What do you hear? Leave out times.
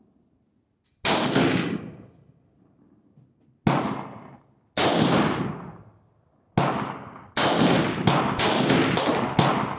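A .223 AR-15-style rifle fired semi-automatically.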